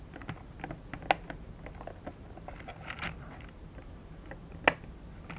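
Scattered small clicks and taps of a hand screwdriver driving screws back into a soldering station's case while the unit is handled, with two sharper clicks, one about a second in and one near the end.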